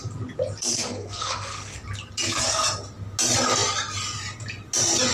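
A spatula stirring thin, watery masala gravy in a metal kadhai, scraping against the pan in four strokes about a second apart.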